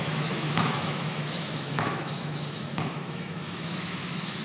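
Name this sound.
vehicle engine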